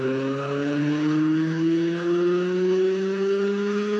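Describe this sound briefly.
Motor-driven fire siren winding up.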